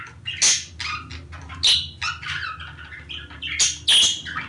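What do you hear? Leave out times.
A flock of budgerigars in breeding-season chatter: rapid warbling chirps mixed with harsh squawks.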